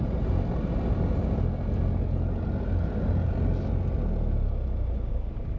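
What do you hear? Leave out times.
Small general-aviation airplane's piston engine running, heard from the cockpit.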